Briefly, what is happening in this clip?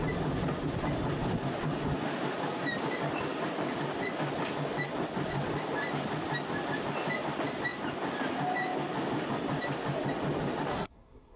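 GWR steam locomotive running at slow speed, heard close up from the train: a rhythmic exhaust beat with steam hiss and wheels clicking over rail joints.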